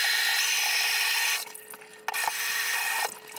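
Water gushing from a tub spout into the bathtub as a new Moen single-handle tub/shower valve is tested. The flow cuts off a little under one and a half seconds in, runs again for about a second, then stops, with a few sharp clicks of the lever and trim.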